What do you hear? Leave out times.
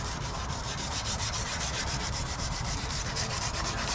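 Wet sanding of a plastic headlight lens by hand: fine-grit sandpaper on a foam sanding disc holder rubbed steadily back and forth across the lens. This is the first sanding step of restoring an oxidized headlight.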